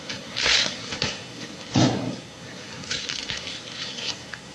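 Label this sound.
tableware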